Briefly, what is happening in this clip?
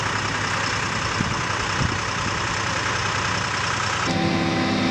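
Steady engine and machinery noise on a carrier flight deck, a loud drone carrying several steady pitched hums.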